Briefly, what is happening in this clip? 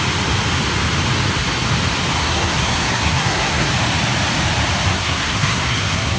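Steady rushing of a waterfall, an even roar of water with no breaks.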